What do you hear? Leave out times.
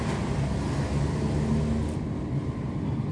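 Steady low mechanical rumble with a few faint clicks.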